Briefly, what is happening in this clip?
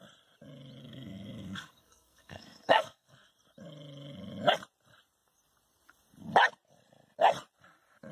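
A dog growling at its own reflection in a mirror, which it takes for another dog.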